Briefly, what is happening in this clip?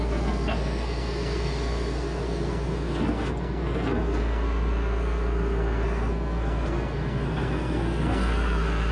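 Large tracked excavator's diesel engine idling steadily, with a few short clicks over it.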